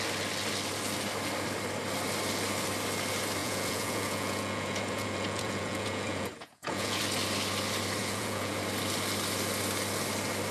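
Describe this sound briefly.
Electric paper shredder running steadily, its motor humming while the cutters chew through junk mail with a crackling, tearing noise and a few sharp snaps.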